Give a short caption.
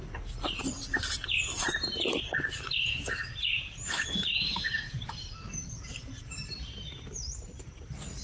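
Small birds chirping on and off, with several sharp knocks and taps.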